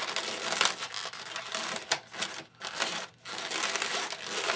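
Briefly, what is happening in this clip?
Inflated latex twisting balloons squeaking and rubbing against each other as they are pushed together and twisted by hand.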